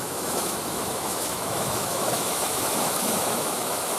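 Sea swell surging and breaking through a narrow channel between chalk rock walls, a steady wash of water that grows a little louder about two seconds in.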